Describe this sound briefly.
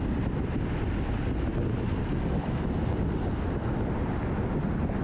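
Steady wind noise on the microphone over the low, even rumble of a moving vehicle.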